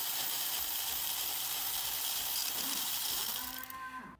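Power ratchet with a 13 mm socket running for about three and a half seconds as it spins the nut off the starter's positive cable terminal, then winding down with a short falling whine before it stops.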